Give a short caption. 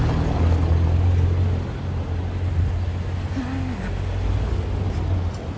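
Street traffic: cars and other vehicles passing, with a steady low rumble.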